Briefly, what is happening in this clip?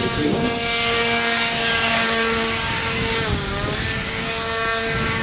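RC paraglider trike's propeller motor at full power through its takeoff roll and climb-out.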